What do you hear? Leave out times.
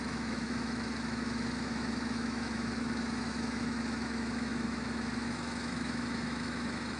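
Heavy diesel site machinery engine running steadily at constant speed, with an unchanging low hum.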